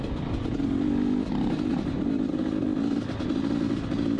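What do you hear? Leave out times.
Gas Gas EC 250 two-stroke enduro motorcycle being ridden, its engine revving up and dropping back again and again as the throttle is opened and closed.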